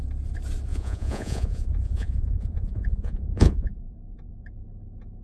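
Rustling as a backpack is set on a car seat over a steady low rumble, then a car door slammed shut a little under three and a half seconds in, the loudest sound. After it only a fainter low hum is left inside the closed car.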